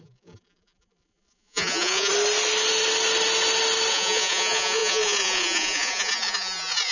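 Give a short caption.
Old 500-watt Black & Decker router's motor switched on for a test run.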